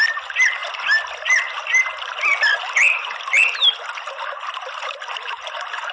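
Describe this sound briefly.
Cucak ijo (green leafbird) singing.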